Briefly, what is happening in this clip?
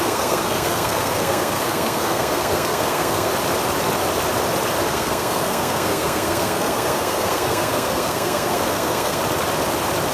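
Creek water rushing steadily down a short cascade over rocks into a pool.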